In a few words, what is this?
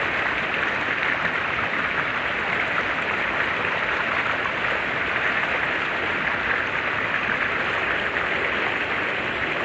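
river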